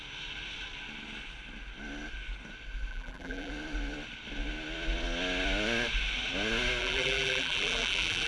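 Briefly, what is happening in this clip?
Dirt bike engine running under way.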